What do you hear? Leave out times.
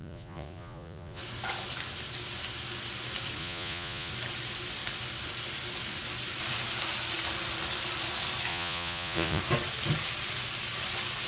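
Chopped onions sizzling in oil in a frying pan, stirred with a silicone spatula.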